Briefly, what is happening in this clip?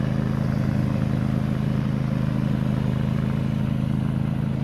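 Bad Boy zero-turn riding mower's engine running at a steady speed with the deck cutting tall grass, a constant, even drone.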